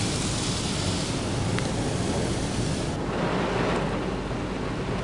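Automatic car wash water spray hitting the car's glass and body, heard from inside the car: a steady rushing hiss that changes character about three seconds in.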